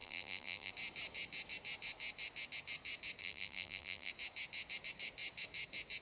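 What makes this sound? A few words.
cicada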